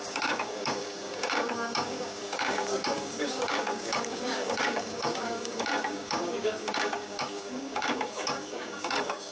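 Relays in a railway signal box relay room clicking in a steady rhythm as a mercury relay operates, a pair of sharp clicks about once a second, over a faint steady hum.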